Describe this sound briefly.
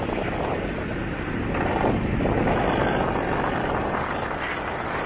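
Kymco AK 550 maxi-scooter riding in city traffic.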